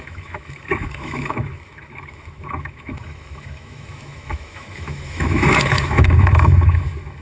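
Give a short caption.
Water washing and splashing against a sit-on-top sea kayak's bow as it rides through breaking surf, with a low rush of water throughout.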